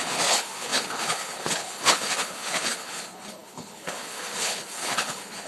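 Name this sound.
paper towels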